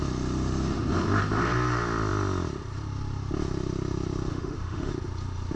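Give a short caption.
Lexmoto LXR 125's single-cylinder four-stroke engine running through an aftermarket Black Widow exhaust while riding. The engine note repeatedly climbs and drops with throttle and gear changes, with short dips between gears.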